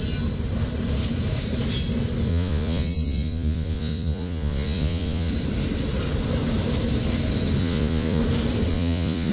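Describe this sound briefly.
Freight train of open-top hopper cars rolling past: a steady rumble of steel wheels on rail. Wheel squeal comes and goes, with a few brief clanks.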